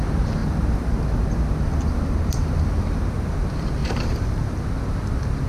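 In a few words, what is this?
road traffic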